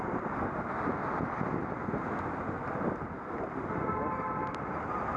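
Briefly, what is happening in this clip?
Steady rush of wind over a moving cyclist's camera microphone, mixed with passing road traffic and tyres on a wet road.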